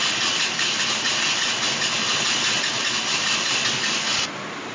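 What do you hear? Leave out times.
Small DC motor spinning the rotating arm of an Arduino LED persistence-of-vision display: a steady whirring hiss with a faint low hum.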